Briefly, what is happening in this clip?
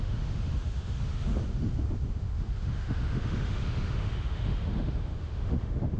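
Steady low rumble of wind buffeting an action camera's microphone while riding, with scattered ticks and crunches from bicycle tyres rolling over a sandy dirt road.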